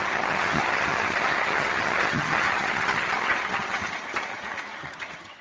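Audience applauding, a dense patter of many hands clapping that fades over the last couple of seconds and cuts off abruptly just before the end.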